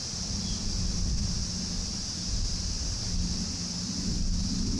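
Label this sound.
wind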